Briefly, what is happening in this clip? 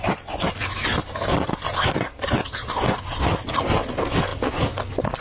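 A person biting and chewing clumps of soft, powdery freezer frost close to the microphone: a dense, continuous run of crisp crunches.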